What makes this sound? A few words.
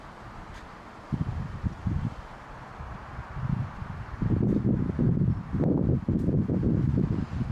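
wind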